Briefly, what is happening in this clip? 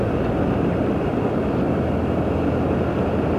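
Steady low drone of a passing inland motor cargo barge's diesel engine carried across the river, with a faint wash of wind and water.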